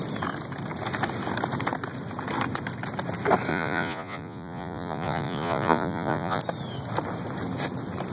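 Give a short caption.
Puppies scrabbling in a plastic laundry basket and rustling over dry leaves and grass.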